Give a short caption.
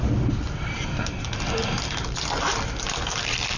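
Trading-card packs and their wrappers being handled and torn open, with cards being shuffled and sorted.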